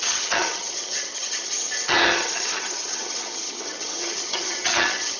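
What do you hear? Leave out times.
Envelope cutting machine running.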